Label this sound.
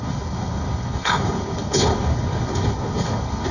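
drink can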